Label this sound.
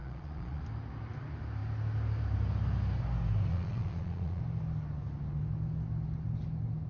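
car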